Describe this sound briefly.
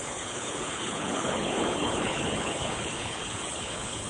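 Jet airliner engines passing.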